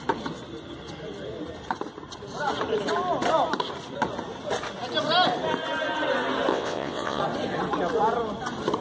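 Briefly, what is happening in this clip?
Voices and chatter of people at the court, with sharp knocks scattered through them as the ball strikes the frontón wall and the players' gloved hands during a rally.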